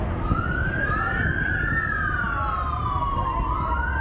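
Two or more emergency-vehicle sirens wailing at once, their pitches sliding slowly up and down and crossing each other, over a low rumble.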